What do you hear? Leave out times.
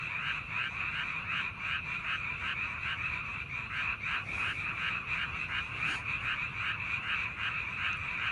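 A chorus of many frogs calling steadily at night, their fast croaking pulses overlapping into an unbroken din.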